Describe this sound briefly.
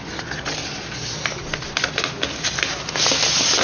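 Thin plastic protective wrap being peeled off a tablet and handled.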